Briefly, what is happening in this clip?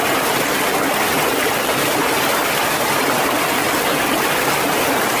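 Water of a cascading mountain stream rushing over rocks.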